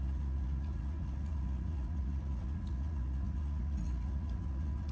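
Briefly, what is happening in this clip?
Steady low rumble with a faint steady whine above it, and a few light clicks of cutlery against dishes.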